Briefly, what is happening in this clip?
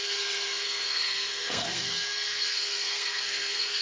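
Cordless drill spinning a 500-grit sanding disc dry against a plastic headlight lens, taking off the yellowed surface haze. It runs steadily.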